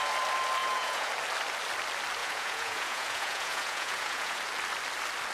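Large theatre audience applauding steadily, welcoming a comedian who has just been announced onto the stage; the clapping eases slightly toward the end.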